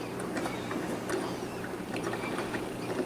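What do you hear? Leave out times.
Small, irregular clicks and scrapes of fingers handling the tiny nut and hands on the centre shaft of a battery clock movement while fitting the minute hand.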